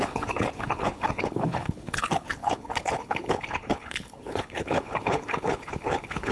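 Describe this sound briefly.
Close-miked wet chewing and lip smacking of a mouthful of Jjapagetti, Korean black-bean-sauce instant noodles, in quick uneven clicks.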